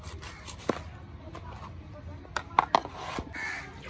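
Several sharp knocks, one about a second in and a quick cluster of three or four about three seconds in, over a steady low background with faint bird calls.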